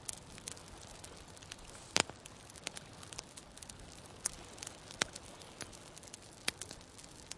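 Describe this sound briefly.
Wood campfire of split kindling crackling: irregular sharp pops and snaps.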